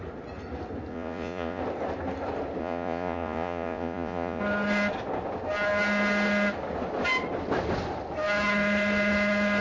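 Pacific Electric 'Hollywood' interurban car's whistle sounding three blasts over the rumble of the moving car: a short blast about halfway through, a longer one just after, and a long blast held near the end. Rail joints clatter now and then beneath it.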